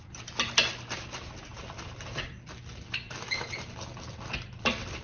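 Clear plastic sheet over decoupage paper crinkling and rustling as a rubber brayer is rolled across it, pressing the paper down onto the board, with a few sharp clicks.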